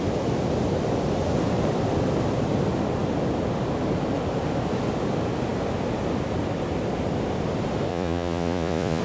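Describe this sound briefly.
Ocean surf breaking on a sandy beach: a steady, unbroken wash of waves with no single breaker standing out.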